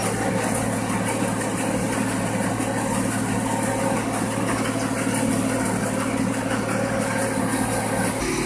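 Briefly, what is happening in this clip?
Tractor engine and PTO-driven pull-type forage harvester running steadily under load while chopping a pea-and-barley crop and blowing it into a wagon.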